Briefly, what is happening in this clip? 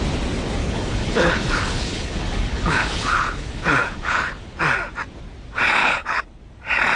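A man's heavy, ragged panting.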